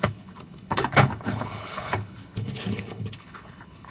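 Scattered light clicks and rustles of a stitched paper-and-fabric card being handled and drawn away from a sewing machine, its threads pulled out after it.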